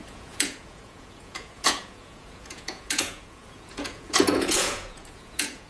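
Old iron tower-clock movement ticking: a sharp mechanical tick about every second and a quarter, with a longer clattering clunk about four seconds in.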